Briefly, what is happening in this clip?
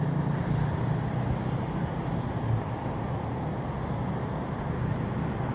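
Steady city road traffic: cars passing on a multi-lane road, a continuous low-pitched noise of engines and tyres with no single event standing out.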